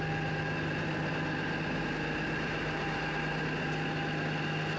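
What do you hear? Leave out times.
Diesel railcar engine idling steadily at the platform, a constant hum with a few fixed whining tones.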